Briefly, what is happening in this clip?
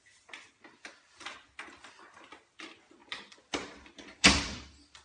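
Interior door and footsteps: scattered knocks and steps.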